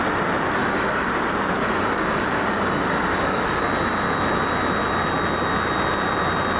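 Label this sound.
RC plane motor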